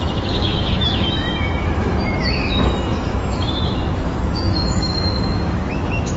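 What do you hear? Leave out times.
Several small birds chirping and singing in short, varied high phrases over a steady low rumble of outdoor background noise.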